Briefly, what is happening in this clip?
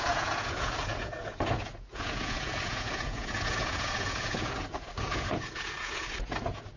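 Gloved hand scrubbing a gritty paste over a rusty steel trowel blade in a plastic tray.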